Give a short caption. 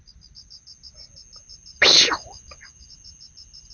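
Crickets chirping in quick pulsed trills over a steady high insect buzz.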